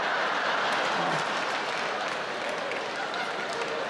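Theatre audience applauding, loudest at first and slowly dying away.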